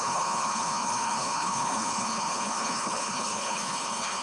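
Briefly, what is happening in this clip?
A steady, high buzzing whine made of several fixed tones, starting and stopping with a click.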